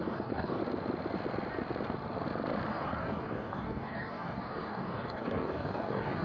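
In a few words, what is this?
motorcycle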